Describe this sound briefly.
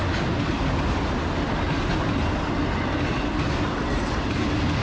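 Empty autorack cars of a freight train rolling past on the rails.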